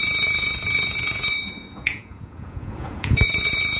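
Homemade electric bell: a small DC motor drives a striker against a metal bowl used as the gong, which rings with a steady high, buzzing ring. The ringing dies away and the push switch clicks about two seconds in, then after a short quiet the switch clicks again and the ringing starts once more.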